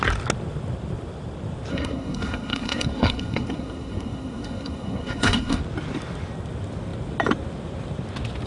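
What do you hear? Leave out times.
Campfire coals crackling: a few scattered sharp pops and snaps over a faint steady background.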